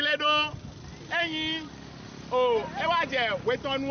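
A man speaking in Fon, with a motorcycle engine passing in the background.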